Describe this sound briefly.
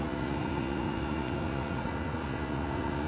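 Boeing 737-800's CFM56-7B turbofan engines at takeoff and climb thrust, heard from inside the passenger cabin: a steady drone with humming tones over a deeper rumble.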